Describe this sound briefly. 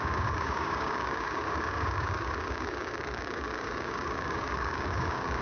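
Small Gulf of Mexico waves breaking and washing up the beach: a steady rushing.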